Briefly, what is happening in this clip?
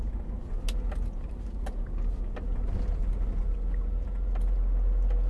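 Scania truck driving along, its engine and road noise a steady deep rumble with scattered light clicks.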